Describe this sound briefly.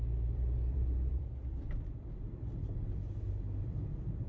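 Car cabin noise while driving on a town street.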